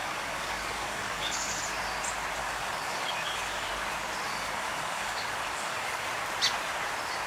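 Steady outdoor background hiss, with a few faint high bird chirps and a short high trill about a second in. A single soft click near the end.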